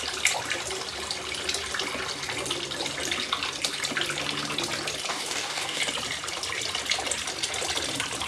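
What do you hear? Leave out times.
Water from a small fountain spout and a filter outlet pipe splashing steadily into a garden fish pond.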